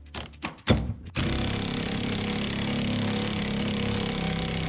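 A few knocks, then from about a second and a half in an impact wrench hammers steadily on a bolt, trying to break it loose.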